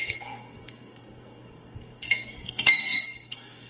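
A straw knocking against a drinking glass: three bright ringing clinks, the last, about three seconds in, the loudest.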